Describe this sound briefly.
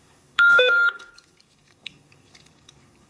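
Hytera HP795EX two-way radio playing its power-on tone through its front speaker as it boots.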